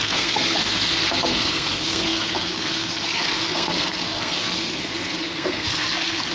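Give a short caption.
Chicken pieces sizzling in hot ghee in a metal pan, stirred with a slotted spatula that scrapes the pan a few times. The chicken is being seared until it changes colour.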